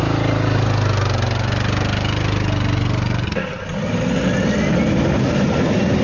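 ATV engine running steadily at idle close by. About three seconds in there is an abrupt change to a vehicle driving on a rough stony track, a rougher, uneven rumble.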